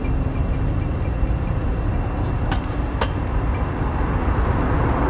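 Crickets chirping in short repeated trills over a steady low rumble, with two sharp cracks from the twig fire about two and a half and three seconds in.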